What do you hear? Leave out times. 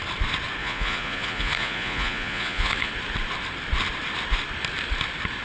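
Surf washing up the beach as a steady hiss, heard through a waterproof camera housing, with about ten sharp knocks at irregular intervals from the housing bumping as the camera swings on its neck cord.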